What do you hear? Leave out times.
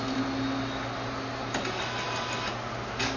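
Inkjet printer mechanism running.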